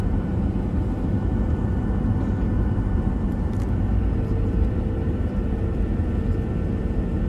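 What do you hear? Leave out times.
Cabin noise of a Boeing 737-700 rolling on the ground, heard from a seat over the wing: a steady low rumble of the CFM56 jet engines and airframe.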